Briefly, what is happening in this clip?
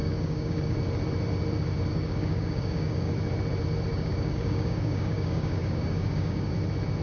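Diesel-electric bank engine locomotive running steadily, a deep engine drone with a constant whine over it.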